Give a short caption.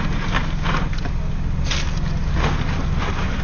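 A steady low motor drone with crackling, rustling and clattering over it: a plastic bag of live blue crabs being handled, and the crabs scrabbling as they are moved into a plastic tub.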